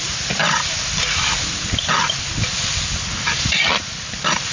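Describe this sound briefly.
Diced vegetables sizzling in a large metal wok while a metal ladle stirs them.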